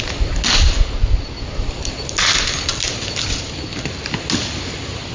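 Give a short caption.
Dead branches being snapped and broken off a fallen tree for firewood: a dozen or so sharp woody cracks at uneven intervals.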